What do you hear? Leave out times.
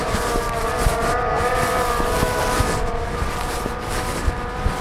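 Quadcopter drone's propellers whining as several steady, slightly wavering tones, over low wind rumble and small knocks at the microphone.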